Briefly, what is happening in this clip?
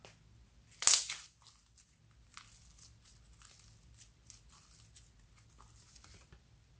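Sticky slime crackling and squelching as it is squeezed out of a plastic toy container into a glass dish.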